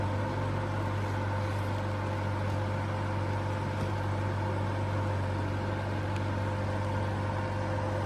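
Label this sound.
truck engine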